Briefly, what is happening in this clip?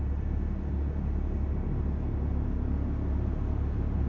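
Several LiuGong single-drum road rollers driving in a line, their diesel engines running with a steady low rumble.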